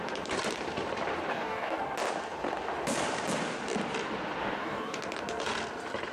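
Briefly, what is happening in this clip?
Fireworks display going off.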